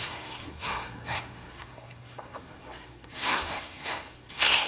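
Spatula stirring Rice Krispies cereal, peanuts and mini marshmallows into melted almond bark in a glass bowl: crunchy rustling stirs in a few bursts, the loudest two near the end.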